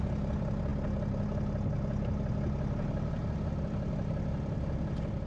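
Car engine idling steadily, fading away near the end.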